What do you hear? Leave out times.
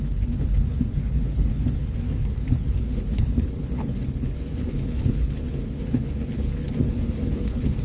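Heavy rain falling on a car's roof and windshield, heard from inside the cabin as a dense spatter of drops over a steady low rumble of the car and its tyres on the wet road.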